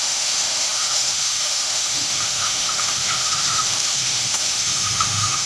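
Vegetables frying in oil in a kadai, with mustard paste just added: a steady sizzling hiss with a few faint pops.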